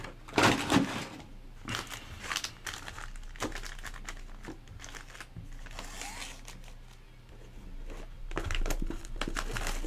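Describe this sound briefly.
Plastic shrink-wrap being torn and crinkled off sealed trading-card boxes, in irregular scratchy bursts with quieter gaps between.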